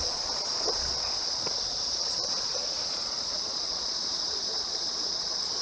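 A steady, high-pitched chorus of insects buzzing without a break, with a few faint footsteps on the path near the start.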